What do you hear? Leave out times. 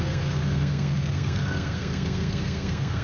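Car-wash water spray hitting the car's windshield and body, heard from inside the cabin as a loud, steady hiss over a low rumble.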